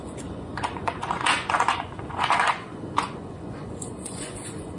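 Small plastic clicks and rattles in a few short bursts, the loudest about one and a half seconds in and a longer rattle around two and a half seconds. The sound comes from diamond painting drills and their small plastic storage containers being handled while kitting up.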